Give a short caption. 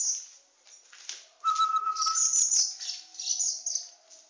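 Common blackbird fledgling calling over and over.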